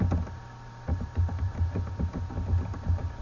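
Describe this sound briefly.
Typing on a computer keyboard.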